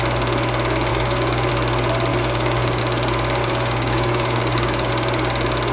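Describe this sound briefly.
Super 8 film projector running: a steady motor hum and whir of the film transport, even and unchanging throughout.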